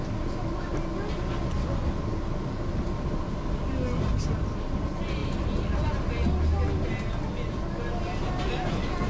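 Cercanías commuter train running at speed, heard from inside the carriage: a steady low rumble of wheels on the track with a few faint clicks. People's voices talk in the background, clearer past the middle.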